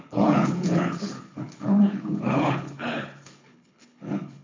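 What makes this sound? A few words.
dog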